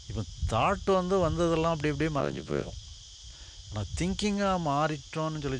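A steady, high-pitched insect chorus drones throughout, under a man's voice speaking over a microphone. He talks in stretches from about a second in and again from about four seconds.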